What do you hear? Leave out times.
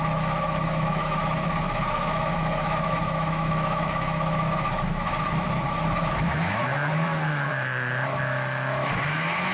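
Folkrace car engine running at idle, heard from inside the stripped cabin.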